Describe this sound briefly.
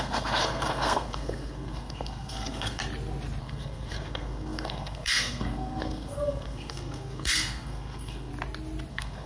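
Handling rustle.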